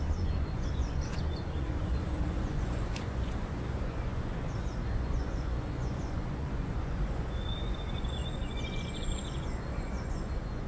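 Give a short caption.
Outdoor park ambience.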